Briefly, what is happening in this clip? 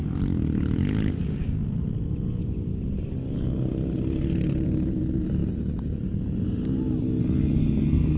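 Off-road racing sidecar motorcycles running on the course, their engines revving, the pitch rising and falling repeatedly as they accelerate and shift.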